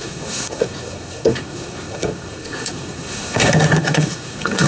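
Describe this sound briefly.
Screwdriver turning out the screws of a computer power supply's sheet-metal case, with small clicks and scrapes.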